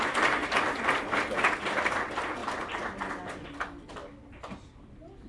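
Audience applause, dense at first, thinning out and dying away about three to four seconds in, leaving a few stray claps.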